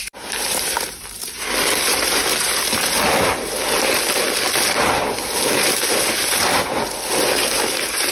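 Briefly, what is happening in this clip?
Hands crushing and crumbling chalk: a dense, continuous gritty crackling that swells and dips.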